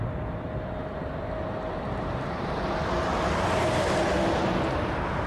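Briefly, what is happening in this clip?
Airbus A330-300's two GE CF6-80E1 turbofans at takeoff thrust during the takeoff roll: a loud jet roar that grows louder as the airliner accelerates toward the runway end.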